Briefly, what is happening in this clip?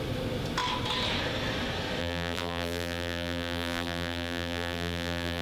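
Jajang sauce of onions and cabbage cooking in a wok over a high flame, with a steady hum from the range. A ladle stirs and clinks against the wok a few times.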